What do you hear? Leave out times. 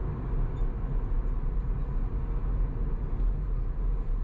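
Road and wind rumble inside the cabin of a Tesla Model 3 driving on a country road, with no engine sound.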